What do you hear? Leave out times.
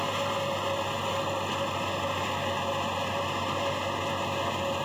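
Stationary wheat thresher running steadily while wheat sheaves are fed into it: a loud continuous mechanical drone with a steady low hum and a steady higher tone.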